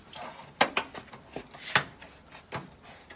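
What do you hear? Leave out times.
Plastic retaining clips of a grille trim strip popping loose as the strip is pulled off a pickup's front bumper.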